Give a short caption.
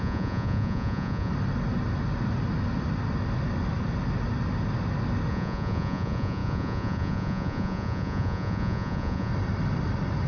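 Steady cabin noise inside an Airbus A220 in flight: the drone of its Pratt & Whitney PW1500G geared turbofan engines and rushing airflow, heaviest in the low range, with a faint steady hum above it.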